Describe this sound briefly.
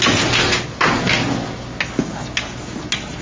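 Scattered light clicks and taps, about ten of them at irregular intervals.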